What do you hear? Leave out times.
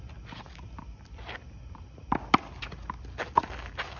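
One-wall handball rally: sharp slaps of a small rubber ball struck by gloved hands and rebounding off the concrete wall and court, mixed with sneaker footsteps and scuffs. The hits come in clusters with quieter gaps between.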